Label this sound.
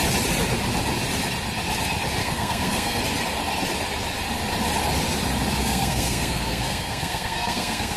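train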